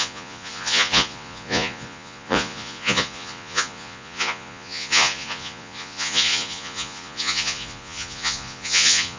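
Foil and plastic packaging crinkling and tearing as a sachet of silver clay is opened and the clay unwrapped by hand. The crackles come irregularly and grow more frequent in the second half.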